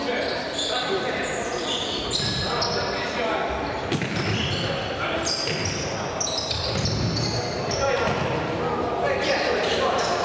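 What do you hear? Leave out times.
Futsal match play in a sports hall: players calling out to one another over the thuds of the ball being kicked and bouncing on the hard court floor, with the room's echo.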